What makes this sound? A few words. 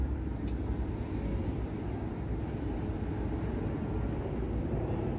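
people mover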